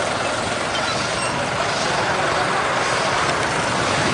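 Tow truck's engine running as it drives off slowly with its load, mixed with steady roadside crowd and traffic noise.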